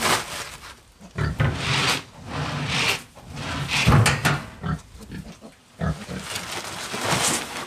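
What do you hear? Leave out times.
Pigs grunting close by while dry feed is poured from a sack into a wooden bin. The grain rushes out in longer bursts.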